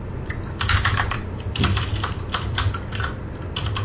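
Computer keyboard keys clicking in irregular runs of typing.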